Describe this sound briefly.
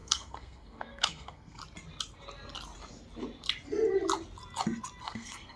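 A man chewing a mouthful of chicken curry and rice eaten by hand, with wet lip-smacking and crunching bites of raw onion slice. The sound is a string of short, irregular smacks and clicks.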